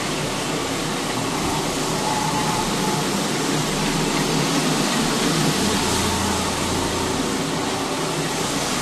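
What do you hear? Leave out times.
A 175 rpm rotary floor machine runs steadily, its motor humming while the spinning pad scrubs the carpet.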